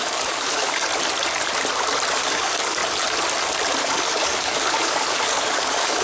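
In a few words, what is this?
stream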